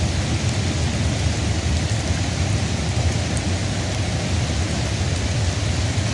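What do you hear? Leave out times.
Steady rain of a sun shower falling, with a continuous low rumble underneath.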